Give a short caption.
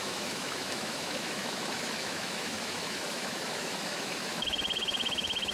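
Shallow rocky stream running steadily.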